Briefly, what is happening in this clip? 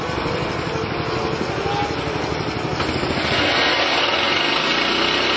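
426cc single-cylinder Minimono racing motorcycle engine running and revving.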